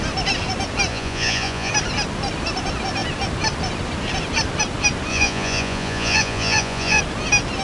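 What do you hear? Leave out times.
A flock of geese calling: many short, high honks overlapping one another.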